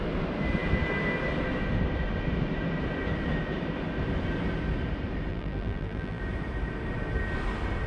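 Railway station yard ambience: a steady low rumble, joined about half a second in by a thin, steady high whine.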